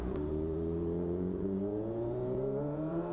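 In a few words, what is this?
motorcycle engine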